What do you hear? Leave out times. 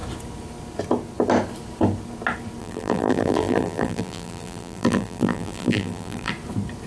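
Small metal parts being handled while the grip panels are unscrewed from a Ruger Mark III pistol frame with an Allen key: irregular light clicks and taps of metal on metal and on the grip panels, with short rustling handling noise between them.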